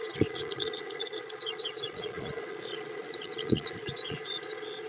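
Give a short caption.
Small songbirds chirping and singing without pause in quick, high notes and trills over a steady low hum.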